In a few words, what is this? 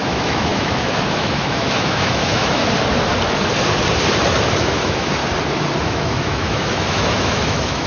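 waves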